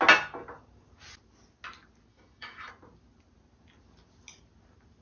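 Dishes set down on a glass coffee table, one loud clunk about half a second in, then a few soft clinks and scrapes of a metal spoon in a ceramic bowl.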